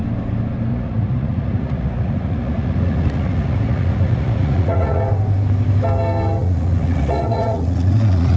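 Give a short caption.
Norfolk Southern freight train's diesel locomotive approaching and passing beneath.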